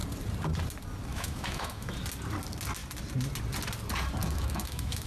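Embers of a parrilla grill fire crackling, an irregular run of sharp pops and snaps that grows denser in the last couple of seconds.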